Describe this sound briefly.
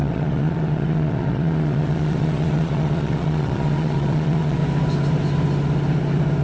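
Inside a ScotRail Class 156 diesel multiple unit under way: the steady drone of its underfloor Cummins diesel engine, mixed with the train's running noise.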